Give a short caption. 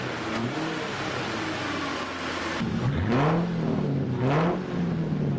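Engine being revved on the Lincoln Town Car chassis, first through the stock muffler with gentle wavering revs.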